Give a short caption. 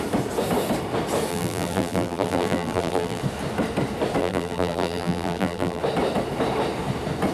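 Series E353 limited express electric train pulling into the station alongside the platform, its wheels clicking in quick, dense runs over the rail joints.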